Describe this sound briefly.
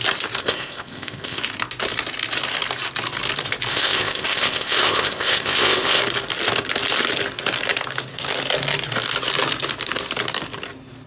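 Plastic wrapper of a chocolate ice cream bar crinkling and crackling as it is handled, torn open and peeled back off the bar.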